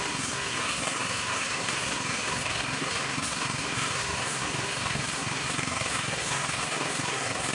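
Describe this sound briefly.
Air compressor running steadily with a low hum, with the hiss of a gravity-feed spray gun laying clear coat over car paint.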